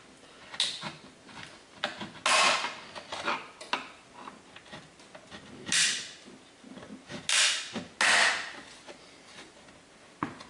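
Plastic retaining tabs of a 2006 Ford Explorer's side-mirror cap snapping loose as a flat-blade screwdriver pries the cap off the mirror housing. Several sharp snaps come a few seconds apart, the loudest two close together about seven and a half and eight and a half seconds in, with small clicks and scrapes of the screwdriver on the plastic between them.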